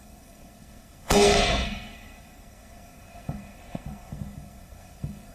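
A single 6.5 Creedmoor rifle shot about a second in, its report trailing off over about a second. Several lighter clicks and knocks follow.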